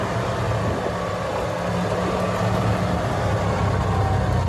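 Golf cart driving along with a steady low hum from its motor.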